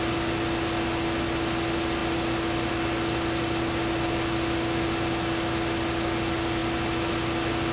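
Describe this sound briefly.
Steady electrical hum at one constant pitch with its overtones over an even hiss, with no game sound: the empty audio track of a silent tape transfer.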